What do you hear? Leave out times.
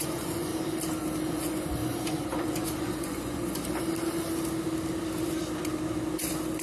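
JCB 3DX backhoe loader's diesel engine running at a steady hum while the backhoe digs and dumps soil.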